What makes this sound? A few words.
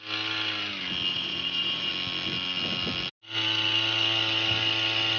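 power sprayer engine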